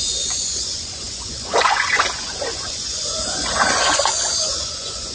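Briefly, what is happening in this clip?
Water trickling and splashing in irregular sloshes, with a few sharper clicks among them.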